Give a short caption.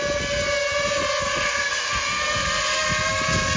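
DJI FPV drone's propellers running with a steady whine whose pitch wavers slightly as it manoeuvres low. Under it is an uneven low rumble.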